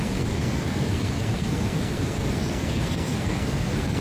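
Steady low outdoor background noise, with a few faint, short, high bird chirps about three seconds in.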